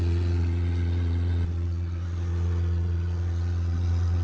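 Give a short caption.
Motorboat engine running steadily at a constant speed, a loud low hum.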